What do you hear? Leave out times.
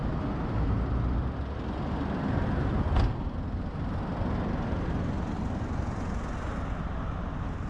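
City road traffic.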